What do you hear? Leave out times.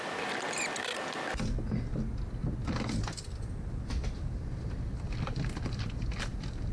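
Clicking and rattling of hands and a flashlight working among the wiring bundles and vacuum hoses behind an open motorhome dash panel.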